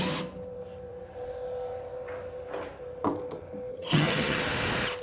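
Makita cordless drill driving a screw into a plywood block, in short bursts: a brief one just after the start and a louder one of about a second near the middle, its motor whine rising as it spins up. A faint steady hum runs underneath.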